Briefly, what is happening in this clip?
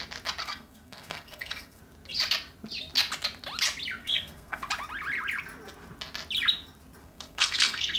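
Pet budgerigars warbling and chirping in rapid, chattering bursts with short pauses.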